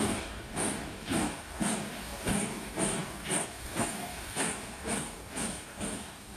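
FS Gr 625 steam locomotive pulling away with its train, its exhaust chuffing in a steady rhythm of about two beats a second, each chuff a sharp burst of steam hiss.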